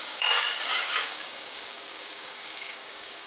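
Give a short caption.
Butter and oil sizzling in a nonstick frying pan as bread cubes fry into croutons.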